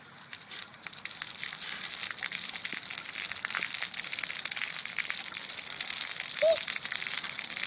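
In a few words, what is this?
water jet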